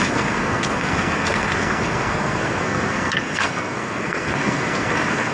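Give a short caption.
Steady rush of a clear, rocky stream running through riffles, with several short sharp sounds scattered through it.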